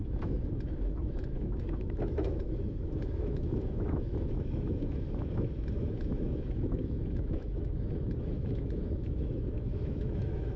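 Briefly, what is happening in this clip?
Wind buffeting a bike-mounted microphone and knobby cyclocross tyres rumbling over a dirt track at race speed, with scattered clicks and rattles from the bike.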